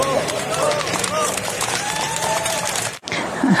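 Spectators' voices calling out over outdoor crowd noise on a golf course, broken by a brief dropout at an edit cut about three seconds in.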